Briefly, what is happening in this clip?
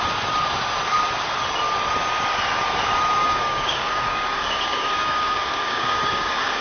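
50-ton rotator tow truck's engine and boom hydraulics working under load as it lifts and swings a suspended forklift.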